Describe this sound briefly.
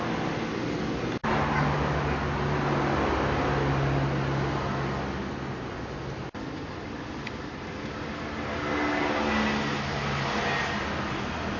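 A handheld electric mini drill runs at high speed with a steady whine while boring into a dried corn cob.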